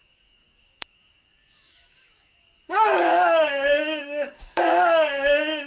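A person's voice wailing in two long, wavering cries, the first about two and a half seconds in and the second near the end.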